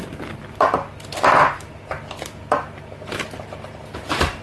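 Packaged items being pushed around on a tabletop: a handful of short rustles, knocks and scrapes of packaging and plastic bags, the loudest a little under one and a half seconds in.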